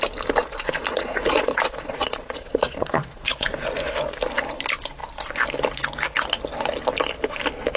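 Close-miked chewing of soft-boiled egg with sauce: wet, squishy mouth sounds with many small sharp clicks at an irregular pace.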